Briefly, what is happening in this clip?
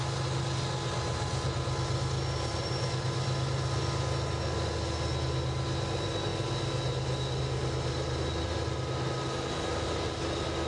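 A coal train passes with a GE diesel locomotive working, making a steady whine of several held tones. Under the whine are the low, pulsing drone of the engine and the rolling of the loaded coal cars.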